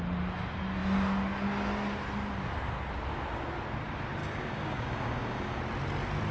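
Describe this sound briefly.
Street traffic ambience: a steady hum of road noise with car engines passing.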